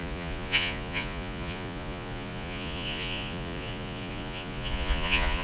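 Hooked largemouth bass splashing at the surface beside the boat while a landing net is dipped into the water to scoop it, with a few sharp clicks; the splashing is loudest about five seconds in.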